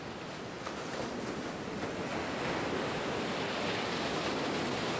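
Ocean surf washing onto a sandy beach: a steady rush of waves that grows somewhat louder after about two seconds.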